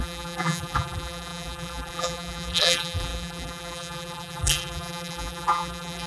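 Hands handling a plastic computer monitor panel and its stand, making faint rustles and light taps. One sharper click comes about two and a half seconds in.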